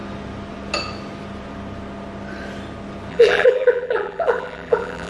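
A woman laughing in short bursts from about three and a half seconds in. About a second in, a single light clink of a metal utensil against a ceramic bowl.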